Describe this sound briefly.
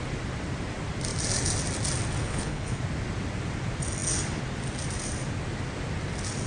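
A Wade & Butcher straight razor with a heavy hollow grind scraping through lathered stubble.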